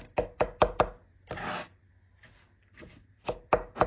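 Chef's knife chopping minced garlic on a wooden cutting board: quick, even knocks about four or five a second. Partway through the chopping stops for a short scrape and a quiet pause, then starts again.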